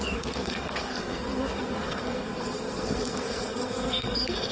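Honeybees buzzing steadily around an opened hive, a low even hum. A few brief high chirps come through near the start and near the end.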